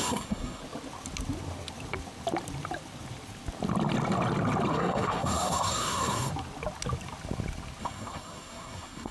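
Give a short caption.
A scuba diver breathing through a regulator underwater.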